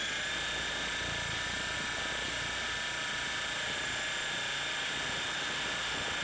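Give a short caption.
Clicks and rattles as the RC helicopter is handled on the ground.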